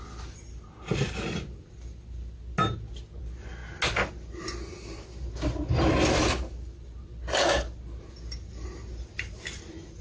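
A glass hot sauce bottle and glass measuring cup being handled while sauce is poured: several separate clicks and knocks, a longer rustling sound about five and a half to six and a half seconds in, and the loudest knock about seven and a half seconds in.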